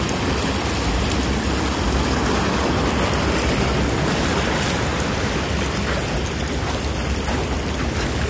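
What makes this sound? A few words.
stream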